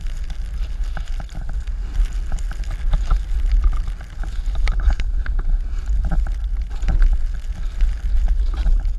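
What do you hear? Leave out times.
Snowboard sliding and scraping over groomed snow, with wind buffeting the action camera's microphone as a steady low rumble under the hiss of the board.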